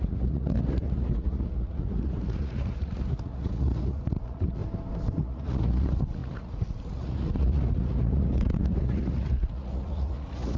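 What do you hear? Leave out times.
Wind buffeting the microphone over the low rumble of a slowly moving vehicle.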